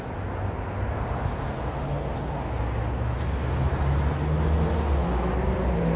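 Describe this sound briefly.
City street traffic noise with a low steady rumble; a motor vehicle passes close by.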